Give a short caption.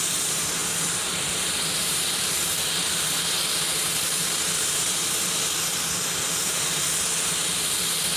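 Basler BT-67's Pratt & Whitney Canada PT6A-67R turboprop engines running steadily at ground idle: a loud, even turbine hiss and high whine over a low hum.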